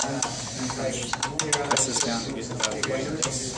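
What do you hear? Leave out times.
Sharp, irregular clicks of a screwdriver working the screws of a laser printer's fuser cover panel, metal tip ticking on screw heads and plastic, with soft voices underneath.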